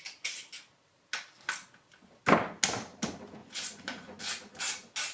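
Socket ratchet being swung back and forth to loosen a bolt on the transmission case: a run of short rasping ratchet strokes, about three a second and quickening towards the end. There is a heavier clunk about two seconds in.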